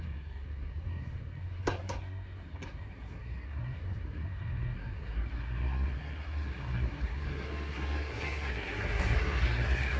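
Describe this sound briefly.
Shin-Keisei N800-series electric train standing at a station platform, with a steady low rumble.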